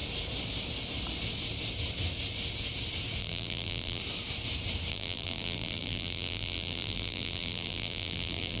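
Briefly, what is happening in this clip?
A steady, loud, high-pitched hiss that does not change, with a faint low rumble underneath.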